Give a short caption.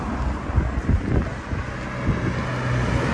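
Street traffic noise.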